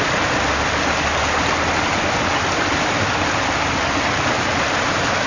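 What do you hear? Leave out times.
Creek water spilling over a low concrete weir and rushing over rocks.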